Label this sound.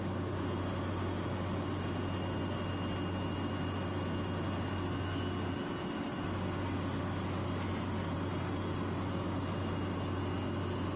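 drilling rig engine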